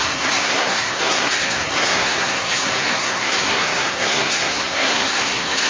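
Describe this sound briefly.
Power loom running: a loud, steady, rhythmic clatter of weaving machinery.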